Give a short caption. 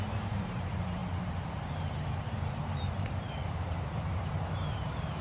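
Outdoor background of scattered short, high bird chirps over a steady low hum.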